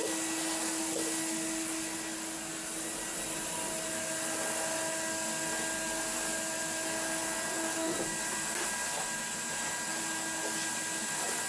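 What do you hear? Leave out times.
A 1988 Numatic Henry HVR200 canister vacuum cleaner running steadily on its freshly fitted carbon brushes, which it is bedding in, with a steady motor tone over the rush of suction as the floor tool is worked over a laminate floor.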